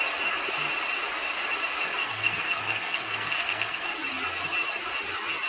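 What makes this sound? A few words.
heat gun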